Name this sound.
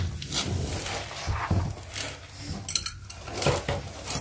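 clicker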